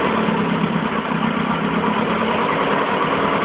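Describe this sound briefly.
Mercedes-Benz 170 Va (W136) four-cylinder side-valve petrol engine idling steadily through a stainless steel exhaust system.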